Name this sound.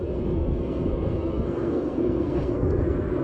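rumble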